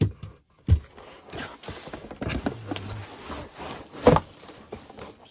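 Cardboard carton and bubble wrap being handled as a bubble-wrapped ring light is pulled out of its box: rustling and scraping, with sharp knocks about a third of a second and about half a second in, and a louder thump about four seconds in.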